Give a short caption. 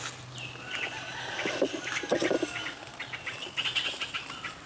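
Small birds chirping and calling in the surrounding trees, in short repeated notes.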